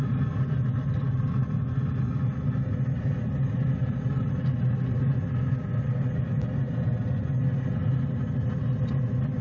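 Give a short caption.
Pellet smoker's combustion fan running with a steady low hum.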